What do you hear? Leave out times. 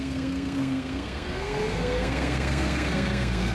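Cesab Drago 350 forklift's combustion engine running under way.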